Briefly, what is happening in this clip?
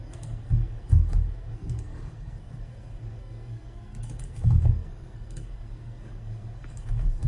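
Computer mouse clicks and keyboard keystrokes at a desk: a few scattered clicks with soft low thuds.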